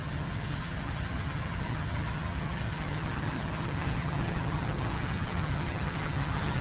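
Steady outdoor background noise with a low rumble of distant road traffic.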